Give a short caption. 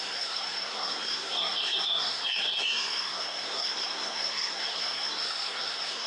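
Steady, high-pitched insect trill of rapid, even pulses, typical of a cricket or bush-cricket.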